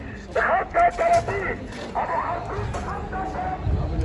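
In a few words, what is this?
voices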